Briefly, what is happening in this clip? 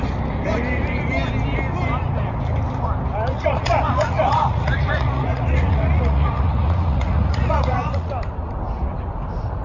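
A baseball bat strikes a pitched ball with a single sharp crack. Shouts from players and onlookers follow over a steady low rumble.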